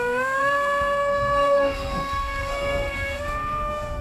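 Motor of a radio-controlled model MiG-35B jet running at high throttle: a steady high whine with many overtones, rising slightly in pitch about half a second in and wavering as the model flies away.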